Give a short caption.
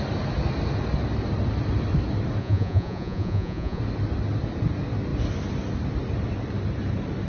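Steady low rumble of street traffic.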